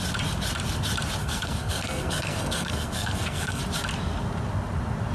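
Pole saw cutting through a tree branch overhead: quick, even back-and-forth rasping strokes of the blade in the wood, stopping about three and a half seconds in.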